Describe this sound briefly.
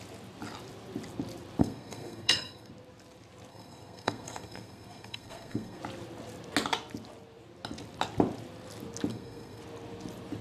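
Spoon stirring thick gram-flour pakora batter with sliced onion in a glass bowl.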